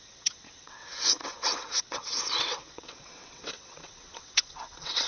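Mouth noises of a person chewing saucy chicken wings: short wet, smacking bursts in clusters, with a few sharp clicks.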